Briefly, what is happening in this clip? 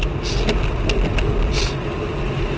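Car driving on a wet road, heard from inside the cabin: a steady engine rumble and tyre noise, with a few sharp clicks here and there.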